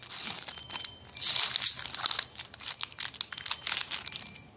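Foil wrapper of a Pokémon Sun & Moon booster pack crinkling and tearing as it is ripped open and the cards are slid out, a run of sharp crackles and rustles.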